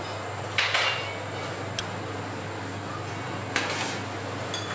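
Metal tongs clinking against slate serving plates and a steel counter while wagyu cubes are plated: several sharp clinks a second or so apart, over a steady low hum.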